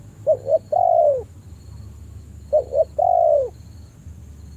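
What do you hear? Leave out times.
Spotted dove cooing.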